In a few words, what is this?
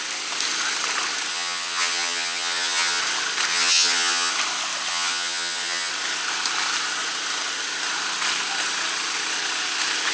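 dredge engine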